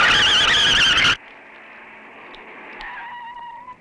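Vehicle tyres squealing loudly with a wavering pitch for just over a second, then cut off sharply. A much quieter steady background follows, with a faint high tone near the end.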